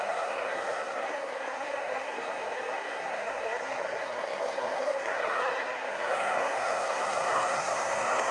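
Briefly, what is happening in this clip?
Handheld hair dryer running steadily, blowing on wet pour paint, with a constant rushing hiss.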